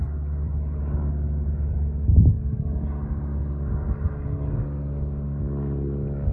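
Piston engine of a single-engine propeller plane flying overhead, a steady droning hum. A brief low thump stands out about two seconds in.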